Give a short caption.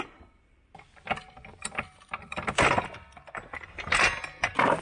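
Wooden pallet being knocked and pried apart.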